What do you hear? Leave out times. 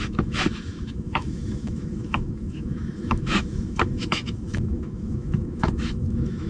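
Breakfast pizza frying in a cast iron pan. Scattered clicks and knocks over a steady low rumble come first.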